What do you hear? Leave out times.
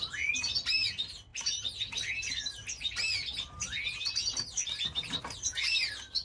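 Canaries chirping and twittering continuously.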